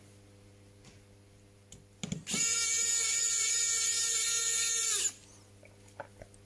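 Electric precision screwdriver spinning for about three seconds, a steady high whine that starts and stops abruptly, driving out a screw from the smartphone's midframe. A couple of light knocks come just before it.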